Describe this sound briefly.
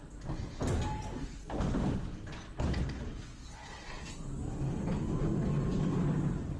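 BT Staxio electric pallet stacker manoeuvring inside a metal trailer box: its electric drive motor whines up and down in pitch over a low rumble of the wheels on the checker-plate floor.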